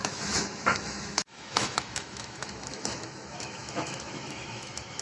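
Wood fire crackling in a clay stove, irregular sharp pops over a steady hiss. The sound drops out for an instant a little under one and a half seconds in.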